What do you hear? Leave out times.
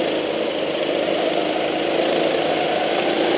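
Go-kart engine running at speed, its pitch rising and falling as the throttle opens on the straights and eases through the corners.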